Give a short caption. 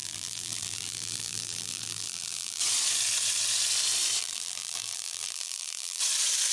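Fish tagine sizzling as it starts cooking on the stove over medium heat.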